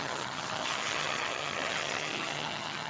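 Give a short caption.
Water from a broken water main gushing up through a flooded street, a steady rushing noise.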